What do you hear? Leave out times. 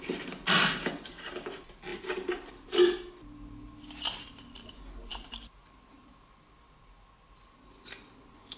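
Rusty steel lantern parts handled and worked apart by hand.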